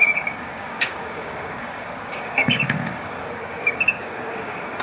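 Brief high chirping calls from a bird, three short bursts about two seconds apart. A single sharp click comes about a second in, and a soft thump comes under the second burst.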